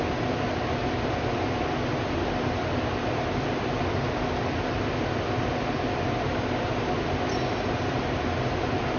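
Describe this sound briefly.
Steady hum and hiss of workshop machinery, with two low steady tones running under an even noise and a few faint small ticks.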